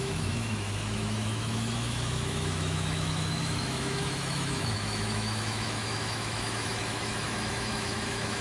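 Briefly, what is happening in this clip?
Cammed LS3 V8 of a 2012 Corvette Grand Sport (Kooks headers, catless X-pipe, Borla exhaust) running on a chassis dyno: a steady low engine note.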